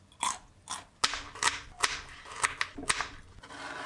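A kitchen knife slicing a raw carrot into rounds on a plastic cutting board, a series of crisp crunchy cuts at uneven intervals, each ending in a knock of the blade on the board.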